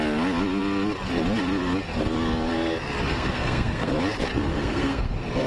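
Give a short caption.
250cc motocross bike engine racing on a dirt track, revving up and dropping off over and over. The pitch climbs on the throttle and falls away when it is closed, under a steady noisy rush.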